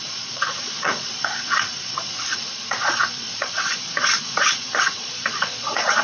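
A flat spreader scraping and working body filler on a mixing board: a run of short, irregular scrapes and light taps, busiest in the second half.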